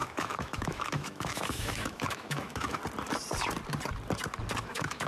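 Horses' hooves clip-clopping on a dirt road, a quick, uneven run of hoofbeats from a black stallion and the grey horse beside it moving at a lively, high-stepping gait.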